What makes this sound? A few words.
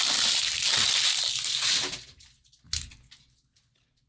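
card pack wrapper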